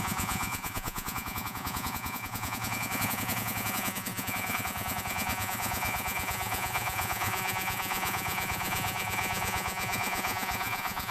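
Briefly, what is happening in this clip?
Single-cylinder diesel engine of a hand-tractor-powered cargo truck running and pulling the vehicle, a fast, even chugging knock. A high beep repeats steadily through much of it.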